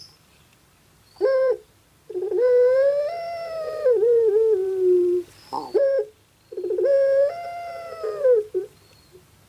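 Female puter pelung (Barbary dove) cooing in the rhythmic 'crying' style: twice, a short note followed by a long drawn-out coo that rises a little, then wavers and falls away at its end.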